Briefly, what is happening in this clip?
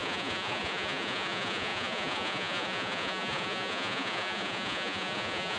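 Waterfall plunging into a rock pool: a loud, steady rush of falling water.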